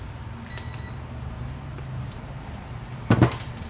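A steady low hum with a short ringing ping about a second in and a brief, louder clatter a little after three seconds as test gear is handled on the bench.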